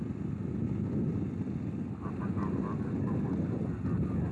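Diesel engine of a large coach bus running as it creeps and turns across a yard, a deep, steady rumble.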